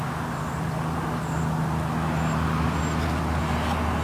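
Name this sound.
vehicle engine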